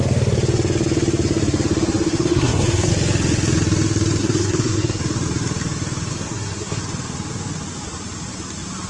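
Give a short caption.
A vehicle engine passing.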